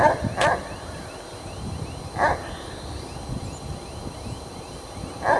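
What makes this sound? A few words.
dog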